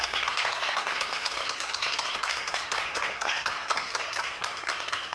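Audience applauding, with many irregular hand claps that keep up steadily and ease off slightly toward the end.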